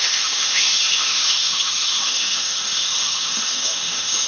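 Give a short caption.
Cooking oil sizzling and crackling steadily in a frying pan.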